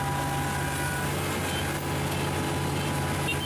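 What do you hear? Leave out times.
Kubota ER447 combine harvester's diesel engine running steadily under load as it cuts and threshes rice, with thin machinery whines that come and go over the engine hum.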